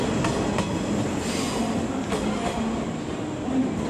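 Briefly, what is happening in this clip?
JR West 381 series electric train rolling past, with a steady rumble and wheels clacking repeatedly over rail joints and points.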